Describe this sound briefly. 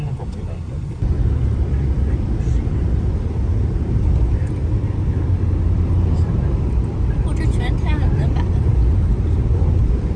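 Steady low road rumble inside a moving car at highway speed, from tyres and engine.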